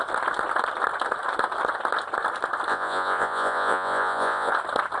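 Audience applauding, a dense patter of many hands clapping that thins out near the end.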